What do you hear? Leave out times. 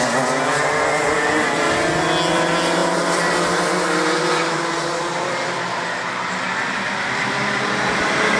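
Racing go-kart engines, several at once, their pitches rising and falling as the karts accelerate and back off through the corners.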